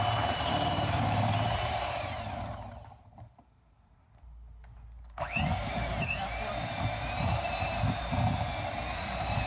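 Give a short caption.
Electric hand mixer whipping a thick body-lotion mixture in a glass bowl: a few clicks.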